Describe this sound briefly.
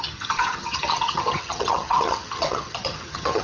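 Coca-Cola poured from a glass bottle into a ceramic mug: an irregular run of glugging and splashing.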